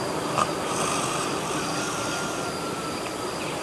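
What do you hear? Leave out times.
Night ambience.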